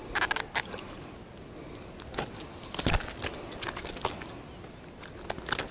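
Irregular clicks and rustles of close handling noise from a gloved hand working at the fishing rod tip and line, the loudest a sharp knock about three seconds in.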